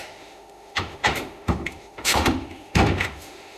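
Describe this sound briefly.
A hand tool turning screws on a metal bracket under a car's dashboard, heard as fast, dense mechanical clicking.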